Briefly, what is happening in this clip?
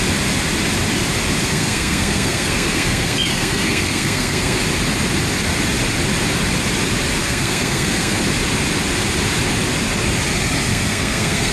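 Steady rush of a fast-flowing river.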